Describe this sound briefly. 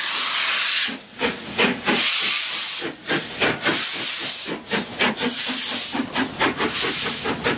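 LMS Royal Scot class 46115's three-cylinder 4-6-0 steam engine starting away, with loud steam exhaust chuffs and hiss.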